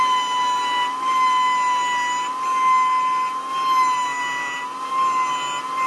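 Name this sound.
router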